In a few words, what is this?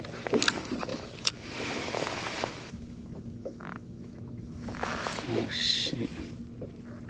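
fishing reel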